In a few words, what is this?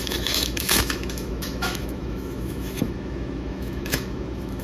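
foil wrapper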